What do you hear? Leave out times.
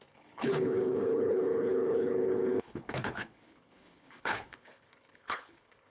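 Handling sounds from making bait: a bowl of dough mix scraped and emptied into a mixer bowl.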